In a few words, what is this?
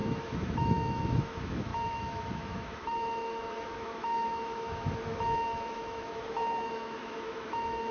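level crossing signal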